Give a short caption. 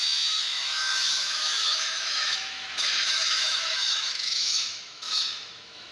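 Angle grinder cutting through square steel tubing. There are two long stretches of steady grinding, and between and after them come shorter on-off bursts as the disc bites and lifts.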